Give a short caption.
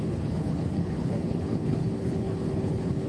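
Airbus A319 cabin noise on the approach: steady engine and airflow roar heard from a seat over the wing, with a steady hum running through it.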